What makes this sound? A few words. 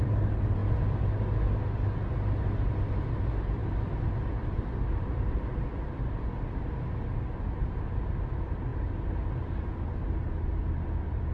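drone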